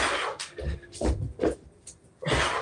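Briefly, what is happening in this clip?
A man breathing hard as he does burpees on an exercise mat.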